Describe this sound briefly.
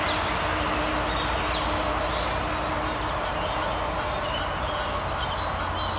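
Wild birds calling at dawn.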